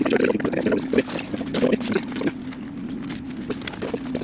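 Hands rubbing and pressing a sticky-back repair patch flat onto the stiff sailcloth of a genoa, working out creases: irregular short scuffs and rustles of the fabric, busiest in the first couple of seconds. A steady low hum runs underneath.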